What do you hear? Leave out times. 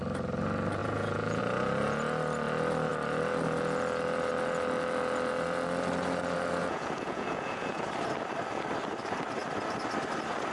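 Side-by-side off-road vehicle running along a dirt trail, its engine note wavering and shifting with the throttle over steady wind and trail noise.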